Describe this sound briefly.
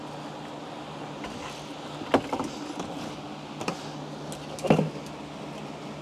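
Scattered knocks and scrapes from thermostat wire and conduit being worked while a snag in the wire run is cleared, over a steady low hum.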